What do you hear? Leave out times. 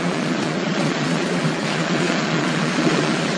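Ocean surf washing steadily over a rocky shoreline, a continuous wash of water noise with some wind on the microphone.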